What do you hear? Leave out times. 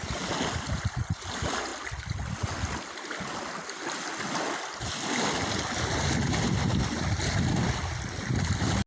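Wind buffeting the microphone in irregular low gusts over a steady rush of river water.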